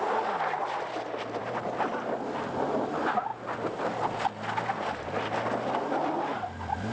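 A 2001 Toyota Tacoma pickup being driven, its engine note rising and falling with the throttle under steady tyre and road noise, with scattered knocks and rattles.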